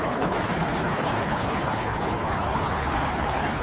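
Steady noise of car traffic passing on a busy road alongside a moving bicycle, mixed with wind buffeting the microphone.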